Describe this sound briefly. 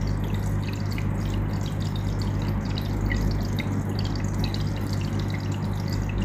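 Small aquarium's water bubbling and trickling over a steady low hum from its aeration or filter.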